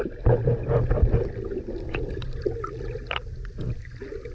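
Muffled underwater water sound heard with the camera submerged: water moving and gurgling, with scattered clicks and a couple of low thumps in the first second or so.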